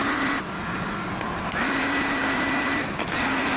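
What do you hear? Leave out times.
Hand-held hair dryer running steadily, a rushing blow with a low hum and a high whine, drying water-soaked FPV drone parts.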